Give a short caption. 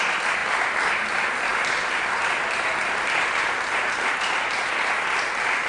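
Concert audience applauding steadily after a live chamber performance.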